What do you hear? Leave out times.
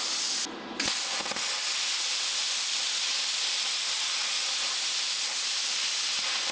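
Hand-held plasma cutter torch cutting through steel plate: a loud, steady hiss of the arc and compressed-air jet.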